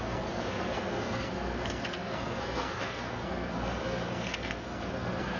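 Factory machinery of a muffin production line with a robotic pin depanner running: a steady, dense mechanical noise over a low hum, broken by several short hisses.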